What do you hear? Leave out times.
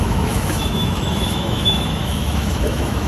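Steady low rumble of street traffic.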